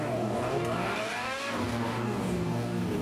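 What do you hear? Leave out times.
Stunt motorcycle's engine revved up and down over and over as the rider throws the bike through tricks.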